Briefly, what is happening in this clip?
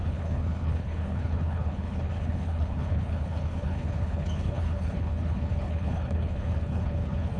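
Wright Solar-bodied Scania single-deck bus on the move, heard from a passenger seat inside.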